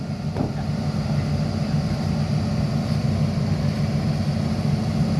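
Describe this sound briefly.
Hitachi ZX210 excavator's diesel engine running steadily while the boom lifts.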